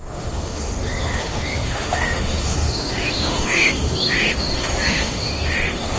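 Outdoor nature soundscape: a steady high insect trill with scattered bird calls, and a run of five short harsh calls about half a second apart in the second half, fading out at the end.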